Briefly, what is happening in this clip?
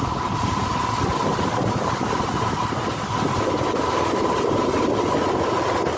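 Vehicle driving along a dirt road.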